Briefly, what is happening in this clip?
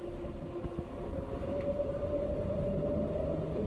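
SkyTrain car heard from inside while running on an elevated guideway: its linear induction motor whines over a steady rumble of wheels on rail.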